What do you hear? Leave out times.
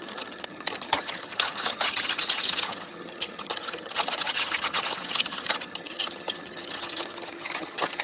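Packaging crinkling and rustling as it is handled, in irregular bursts with short pauses.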